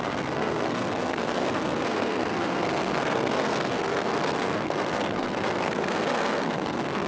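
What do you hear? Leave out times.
Suzuki GSX-R sport bike running at speed, its inline-four engine under a steady rush of wind on the bike-mounted microphone.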